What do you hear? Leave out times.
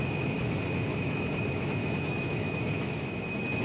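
Steady engine-room drone of an 18-megawatt Wärtsilä generator engine running, with a steady high whine over it.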